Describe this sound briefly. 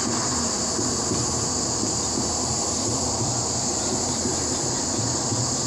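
A steady, high-pitched chorus of insects.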